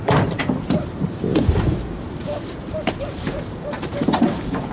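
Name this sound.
van door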